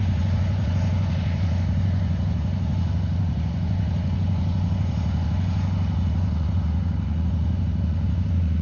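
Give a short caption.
TE10-series diesel locomotives' 10D100 two-stroke opposed-piston engines working, heard as a steady low drone that slowly fades as the train draws away.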